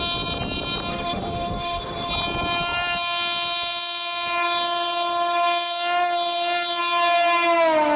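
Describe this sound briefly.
Electric locomotive's multi-tone horn sounded long and steady.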